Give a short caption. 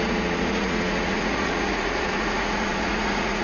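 Diesel engine running steadily in a ship's engine room: a loud, constant low hum with a machinery drone over it.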